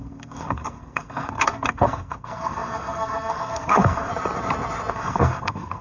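Plastic clicks, knocks and scrapes as the factory Subaru head unit and six-disc CD changer stack is handled and tilted out of the dash, over a faint steady hum.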